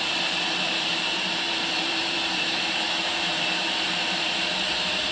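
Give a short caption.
Electric horizontal band sawmill running steadily.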